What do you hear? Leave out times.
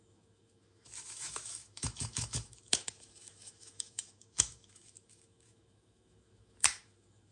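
Quick runs of sharp tapping clicks on the candy eggs' packaging.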